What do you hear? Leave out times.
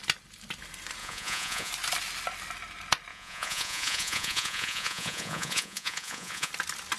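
An egg frying in a square nonstick pan, sizzling steadily, with clicks of chopsticks as the yolk is broken.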